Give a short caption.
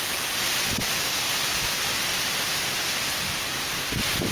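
Strong gusty wind rushing steadily through palm trees and other trees.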